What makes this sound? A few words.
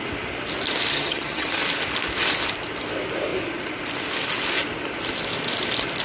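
crinkling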